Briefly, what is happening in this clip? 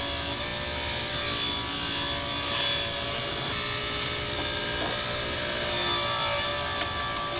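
Table saw running.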